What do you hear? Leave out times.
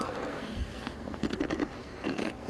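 A girl humming with her mouth closed.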